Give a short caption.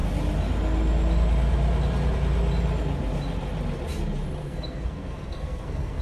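Scania L94UB bus's rear-mounted diesel engine heard from inside the saloon, pulling away with its pitch climbing through the gears, settling to a steady cruise.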